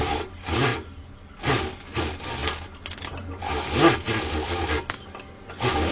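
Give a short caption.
Industrial sewing machine stitching a seam in several short runs.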